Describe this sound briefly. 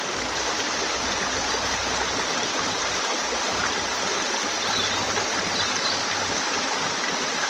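Steady rushing of flowing water, like a stream, with faint high chirps now and then.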